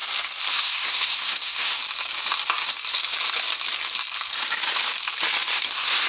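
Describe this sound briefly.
A sheet of brown cooking paper crinkling and crumpling as it is handled and folded over a salted mackerel fillet, with hot oil sizzling steadily in the pan underneath.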